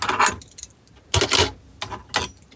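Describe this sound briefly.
Small hard objects being handled and set down: irregular clicks, clinks and clatter in short bursts separated by brief silences, with a few sharper knocks standing out.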